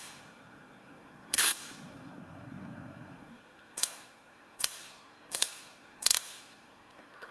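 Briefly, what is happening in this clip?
MIG welder firing six short welding bursts onto the steel blade assembly of a food mincer, the first two the loudest, building up a weld blob to stand in for the original punched metal.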